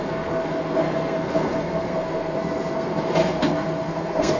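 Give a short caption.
A MAN NL 313 city bus heard from inside. Its diesel runs with a steady hum and whine while it stands.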